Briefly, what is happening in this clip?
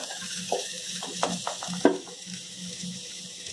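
Elephant foot yam pieces sizzling in oil in a kadai, frying on a low flame.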